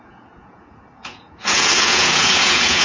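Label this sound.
power tool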